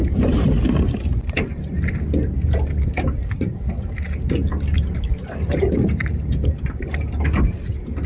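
Wet, irregular water sounds, sloshing and dripping, with scattered small clicks and handling noise as a small flounder is held in a wet rag and unhooked, over a low steady rumble.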